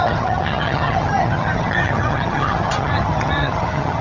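Distant, overlapping voices of people calling out across an open sports field, over steady outdoor background noise.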